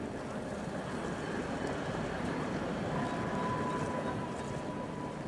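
Steady city street ambience: a dense rumble of traffic and crowd noise, with a single held high tone coming in a little past halfway.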